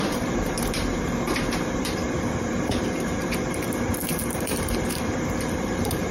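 Green-winged macaw biting and cracking a nut held in its foot: scattered sharp clicks and crunches of beak on shell, the loudest just after the start.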